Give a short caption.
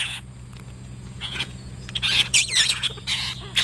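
A coconut rat caught in a wire cage trap squeaking in a run of short, high squeals, a few of them gliding in pitch.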